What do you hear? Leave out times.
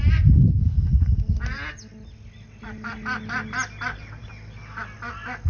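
Wild ducks calling in quick runs of short repeated notes, again and again.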